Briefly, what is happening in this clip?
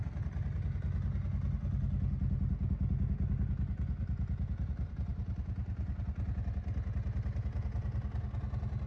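A 2006 Ducati 749's 90-degree L-twin engine idling steadily, swelling slightly in level a couple of times.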